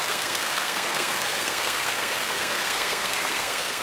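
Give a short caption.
Medium-sized waterfall: water falling and splashing without a break, a steady hiss with little deep rumble.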